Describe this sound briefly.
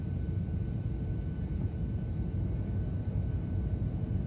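Steady engine and airflow noise inside the cabin of a passenger airliner descending on approach to land, with a thin steady whine above it.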